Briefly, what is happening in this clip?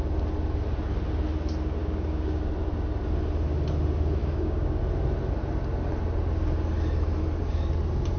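Inside a SEPTA Market-Frankford Line el train car rolling slowly through a rail yard.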